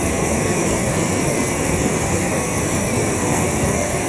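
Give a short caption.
A large waterfall in full flow, pouring over a high rock ledge: a constant, even rush of falling water with no breaks.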